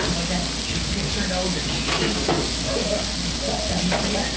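Beef burger patties sizzling steadily on a Blackstone flat-top griddle, with a few sharp crackles of spitting fat.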